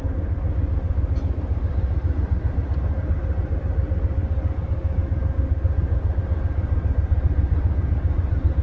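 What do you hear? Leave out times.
A standing Amtrak Superliner passenger train idling: a steady low rumble with a faint hum over it.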